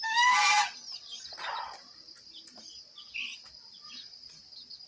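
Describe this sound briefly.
Domestic chickens calling.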